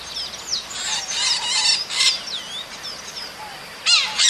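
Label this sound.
parakeet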